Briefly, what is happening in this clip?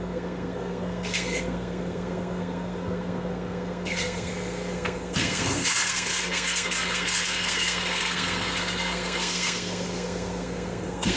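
Steady low hum and noise of an M7 commuter railcar heard from inside its small restroom.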